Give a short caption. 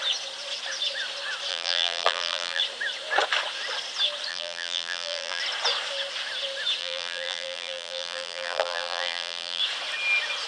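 Wild birds chirping and calling in a busy chorus, with one bird giving runs of low hooting notes.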